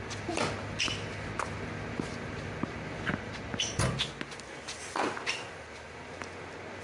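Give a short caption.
Tennis balls being hit with a racket and bouncing on a hard court: an irregular string of sharp pops.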